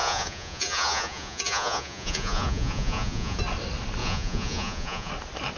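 Flat metal spatula stirring thick boiling mango pulp in an aluminium pan, with sharp knocks of the spatula against the pan now and then.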